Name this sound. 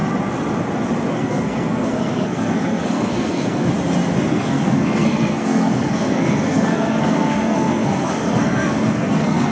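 train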